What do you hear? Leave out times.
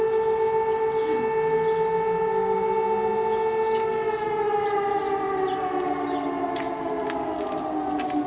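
Public civil-defence warning sirens sounding in a routine alarm test: a long, loud, steady wail.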